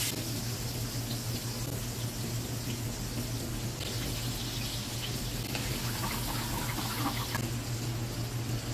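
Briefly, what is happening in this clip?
Salmon fillet, asparagus and cherry tomatoes sizzling in olive oil in a nonstick frying pan.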